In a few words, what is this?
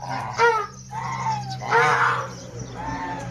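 goose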